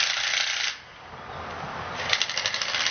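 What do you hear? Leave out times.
Cordless impact driver hammering 1/4-inch lag screws through wooden climbing holds into a tree trunk with a socket.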